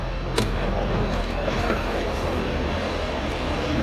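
2011 Chevrolet Corvette's 6.2-litre LS3 V8 idling, a steady low hum heard from inside the cabin, with a single short click about half a second in.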